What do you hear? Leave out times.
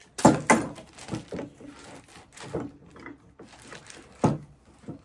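Steel bar clamps being unscrewed and lifted off wooden boards, giving an irregular run of metallic clicks, rattles and wooden knocks.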